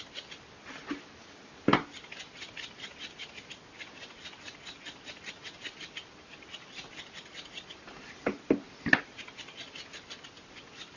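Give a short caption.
A stripping knife raking and plucking through a West Highland White Terrier's harsh coat during hand-stripping.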